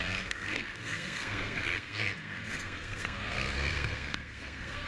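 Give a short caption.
Motocross bike engines running and revving on a dirt track, rising and falling in pitch as the bikes accelerate and back off.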